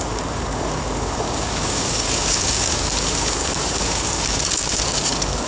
This is a sunny but windy day. Wind in the arbours, in this quiet district called Bruyères.
Ottignies-Louvain-la-Neuve, Belgium, 14 March 2016, 16:25